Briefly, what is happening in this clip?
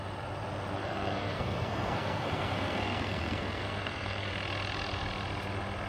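Small utility helicopter hovering overhead.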